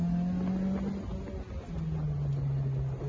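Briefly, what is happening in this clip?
Lotus Elise's four-cylinder engine heard from inside the cabin during a timed autocross run, revving up under throttle and dropping away off throttle over and over as the car works through the cones. Its pitch jumps abruptly a couple of times, as at a gear change.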